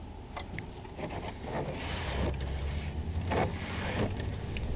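Inside the cabin of a moving 1991 Cadillac Brougham: a steady low rumble of engine and road noise that grows louder about one and a half seconds in, with several short rushing noises on top.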